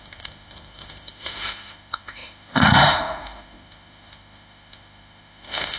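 Crinkling and crackling of a diamond painting canvas's clear plastic cover film as the canvas is lifted and rolled by hand, with scattered small clicks, one louder handling thump about two and a half seconds in, and another brief crackle near the end.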